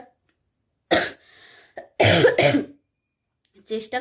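A woman coughing: one short cough about a second in, then a louder double cough around two seconds in. She is ill with a fever.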